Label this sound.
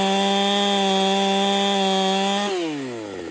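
chainsaw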